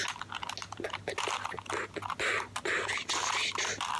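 A 3x3 Rubik's Cube being turned quickly in the hands: rapid, irregular clicking and scraping of its plastic layers as they rotate.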